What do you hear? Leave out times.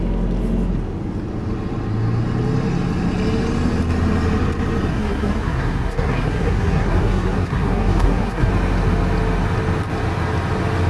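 Heavy vehicle engine running steadily, its pitch rising and falling several times as it speeds up and slows.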